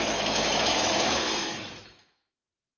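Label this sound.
chainsaw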